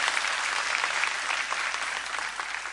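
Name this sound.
applause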